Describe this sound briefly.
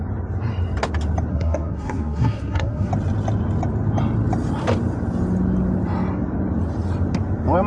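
Steady low hum of a car interior with the engine running.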